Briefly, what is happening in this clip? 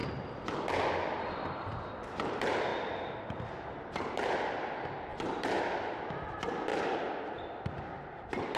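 Squash ball being driven again and again off the racket and front wall.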